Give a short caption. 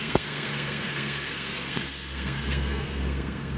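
CrossCountry Voyager diesel multiple unit running past at low speed: diesel engine drone and wheel noise building up.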